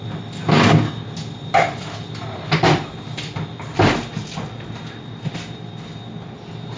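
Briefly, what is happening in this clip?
Scattered knocks and clatter of kitchen things being handled, opened and set down.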